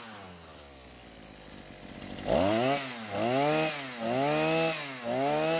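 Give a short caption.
NKS26 brush cutter's small 26 cc two-stroke engine being revved on the throttle.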